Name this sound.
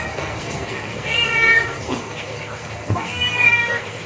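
cat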